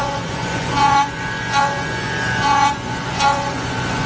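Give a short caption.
Changfeng CF-MASTERT2-28 5-axis CNC router machining a wooden workpiece.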